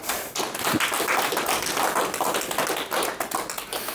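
A small audience applauding, the clapping thinning out near the end.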